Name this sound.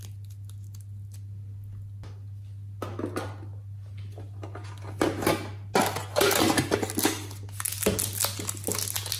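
plastic bag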